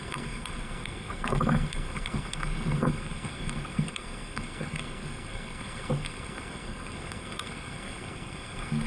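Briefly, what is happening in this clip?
House sparrow pecking at a fat ball in a net and shifting about on a wooden bird feeder.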